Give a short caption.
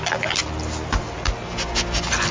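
Dog-like alien creature panting.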